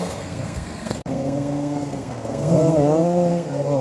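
Motoball motorcycle engines running, with an abrupt break about a second in. From about two and a half seconds in, an engine revs up and down.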